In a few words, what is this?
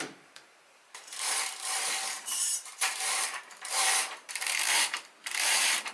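roller blind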